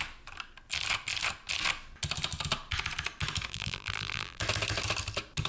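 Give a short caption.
Keychron K2 mechanical keyboard with clicky blue switches being typed on.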